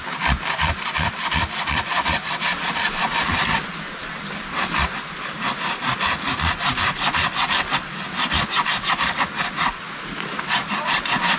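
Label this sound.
hand saw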